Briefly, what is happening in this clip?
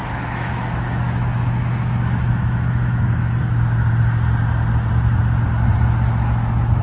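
Road traffic.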